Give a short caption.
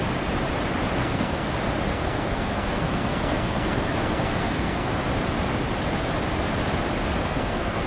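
Iguazu Falls: a large volume of river water rushing over the brink and falling, a loud, steady, unbroken roar of water.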